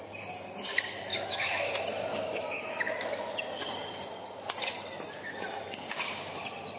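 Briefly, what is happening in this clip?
Badminton rackets striking a shuttlecock during a doubles rally, short sharp hits at irregular intervals, ringing in a large echoing sports hall.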